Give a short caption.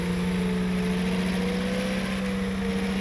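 A vehicle engine running steadily under load while pulling a stuck car free.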